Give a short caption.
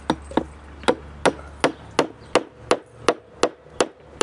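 Strokes of a cutting tool working into a Sea-Doo jet pump's wear ring.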